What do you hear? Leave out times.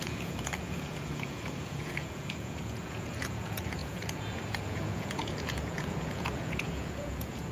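Cats eating dry kibble: scattered short, sharp crunches, over a steady low rumble.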